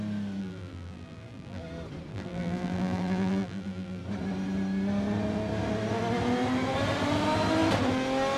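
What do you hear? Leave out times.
Aston Martin DBR9's 6.0-litre V12 racing engine at full throttle, revving up and upshifting through several gears.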